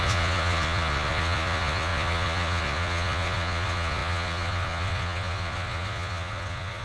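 XCMG WZ30-25 backhoe loader's diesel engine idling steadily, gradually fading out over the last few seconds.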